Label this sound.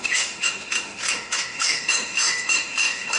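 spoon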